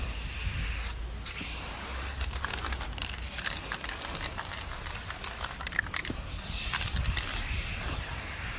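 Aerosol spray-paint can hissing in long continuous bursts, with a few short breaks between strokes.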